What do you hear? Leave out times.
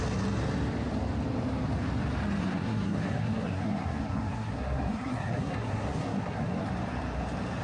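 Street traffic noise, dominated by a motor vehicle engine's low drone that slowly fades away.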